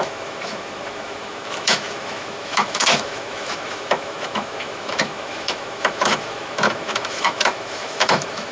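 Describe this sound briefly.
Irregular light clicks and knocks of hand tools and parts being handled.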